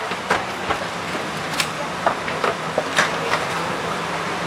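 Footsteps on a metal floor plate at an aeroplane's door: irregular light knocks about every half second to second. Under them is a steady rush and hum of air and machinery.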